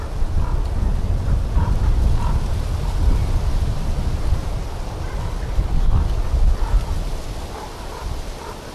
ravens patrolling the area near city garbage dump site, great reverbs despite strong wind, one of the tress rattles forcefully as wind gains strength
Polska, European Union, April 2013